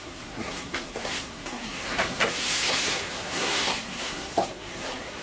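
A person settling in at a work counter: clothing rustles and a few light knocks and bumps sound, one a little louder near the end.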